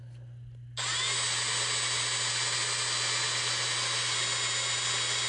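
Power drill spinning a reamer inside a Sheaffer Balance fountain pen barrel, starting about half a second in and running steadily with a high whine, then cutting off at the end. The reamer is cutting out the old fiber and rubber packing of the vacuum-filler to make room for an O-ring.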